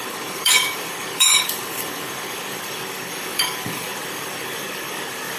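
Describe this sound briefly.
Steel spoon clinking against glass bowls while scooping a chopped vegetable mixture: about six separate taps, each ringing briefly.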